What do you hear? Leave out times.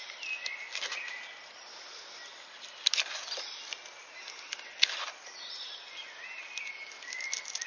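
Steady high-pitched insect drone with short chirping calls repeating over it, and a few sharp crackles as the dry lower leaves are peeled off a pineapple crown by hand.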